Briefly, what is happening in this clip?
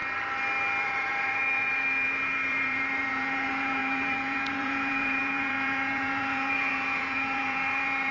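iRobot Scooba floor-washing robot running on tile, its motors making a steady whine of several held tones over a hum.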